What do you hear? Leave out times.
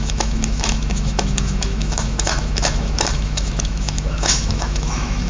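Phillips screwdriver backing a screw out of the cord clamp on a plastic electric-jug base: irregular small clicks and scrapes of the tip and the plastic base being handled.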